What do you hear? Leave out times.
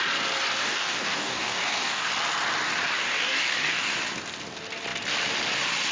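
Excavator-mounted forestry mulcher head grinding through brush and small trees, a steady shredding noise with the machine running under load.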